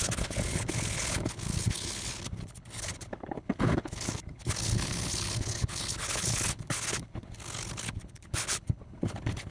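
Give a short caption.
Rust-pitted steel crosscut saw blade being scrubbed by hand with an abrasive block: steady scratchy back-and-forth rubbing, broken by a few short pauses.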